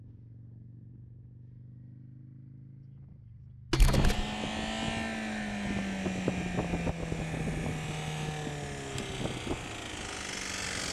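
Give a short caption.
Motorcycle engines heard from the rider's seat. First a cruiser motorcycle runs quietly at low revs, its note rising and falling gently.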